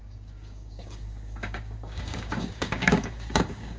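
A few knocks and scrapes from the plastic lid of a storage-bin reservoir being handled, bunched about two to three and a half seconds in, over a steady low hum.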